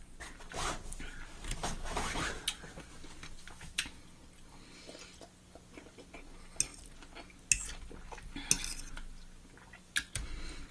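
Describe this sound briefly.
Chewing soft, juicy canned pineapple rings topped with mustard, with a metal fork clicking and scraping against the plate at irregular moments.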